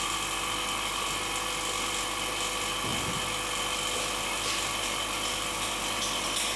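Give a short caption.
Vacuum pump running steadily while it evacuates the chamber: a constant mechanical hum made of several fixed tones over a hiss.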